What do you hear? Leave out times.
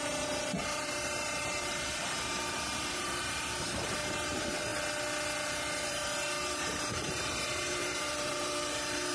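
Vertical hydraulic baler's power unit running: a steady motor-and-pump hum, with a few knocks.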